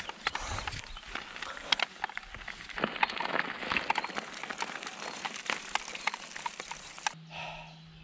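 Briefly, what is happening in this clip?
Mountain bike rolling over loose gravel: tyres crunching with many small rattling clicks from the bike.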